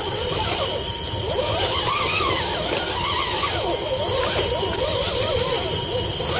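Electric motor of a scale RC crawler truck whining as it crawls over rocks, the pitch rising and falling with the throttle, over a steady high-pitched whine.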